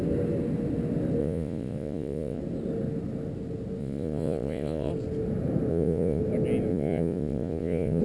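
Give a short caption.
A motor's steady drone, one tone that sinks slowly in pitch throughout, over a low rumble.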